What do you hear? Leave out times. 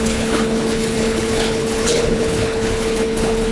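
Hydraulic waste compactor running: a steady hum from its hydraulic drive, under light rattling of the mixed waste as it shifts.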